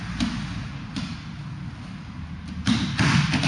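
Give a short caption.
A thrown aikido partner hitting a canvas-covered mat in a breakfall.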